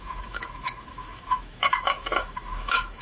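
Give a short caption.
Irregular light clicks and knocks as an adjustable steel wrench is handled against a plastic project box, working a nut loose.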